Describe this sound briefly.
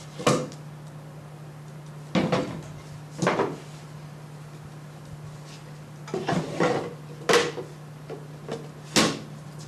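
Stage-magic props, a flat black frame and an open black box, knocking and clattering as they are handled and set down: about seven separate sharp knocks spread out, some in quick pairs.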